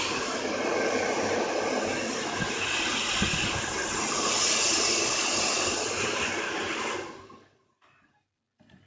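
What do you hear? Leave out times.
Handheld hot-air blower running, blowing onto a tablet's battery pack.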